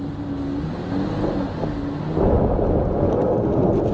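Jeep Gladiator's 3.6-litre V6 pulling steadily at low revs on a hill climb, with traction control off and the clutch being slipped. From about two and a half seconds in, a louder rough rush of noise joins it as the tires spin and slip on the dirt.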